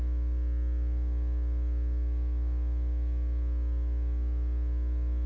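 Steady low electrical hum with a faint buzz of overtones and a light hiss, unchanging throughout.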